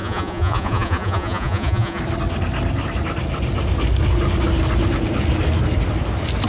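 Dogs panting, with scattered short clicks over a steady low rumble and a sharper noise near the end.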